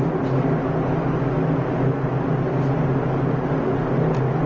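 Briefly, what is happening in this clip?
Steady mechanical drone of a spray booth's ventilation fan running.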